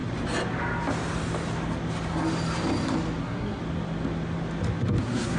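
Western Red Cedar bench seat being lifted and set against the leg assemblies on a workbench: a few light knocks and scrapes of wood on wood, over a steady low hum.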